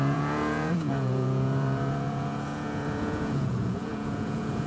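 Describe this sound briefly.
Motorcycle engine accelerating through the gears.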